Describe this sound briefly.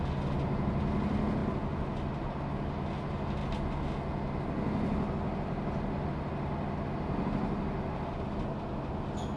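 A 2012 Setra S 415 NF low-floor city bus, its diesel engine and Voith automatic gearbox running with a steady low hum whose pitch shifts a little.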